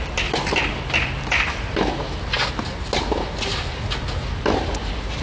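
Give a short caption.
Tennis ball struck back and forth with rackets in a rally on a clay court: several sharp pocks.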